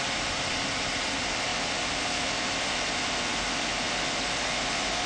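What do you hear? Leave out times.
Rollover car wash dryer blowers running as the gantry moves over the car.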